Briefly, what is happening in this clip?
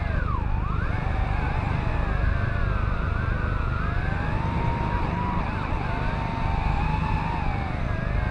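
Quadcopter drone's motors and propellers whining, heard from the drone itself, the pitch sliding up and down as it manoeuvres.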